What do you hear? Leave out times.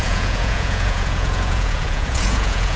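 Engines of classic emergency vehicles in a slow parade, a deep steady rumble of vehicles rolling past.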